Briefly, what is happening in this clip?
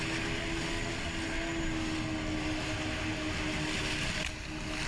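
Yamaha WaveRunner jet ski engine running at steady high revs while the craft crosses choppy water, with constant spray and wind hiss and several sharp slaps of the hull on the waves.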